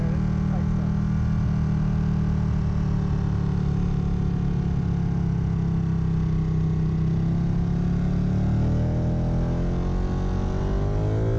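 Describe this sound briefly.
Sport motorcycle engine under way with wind and road noise.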